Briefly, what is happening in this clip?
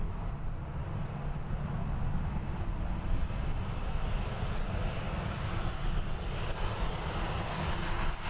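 Jet airliner engines passing close by.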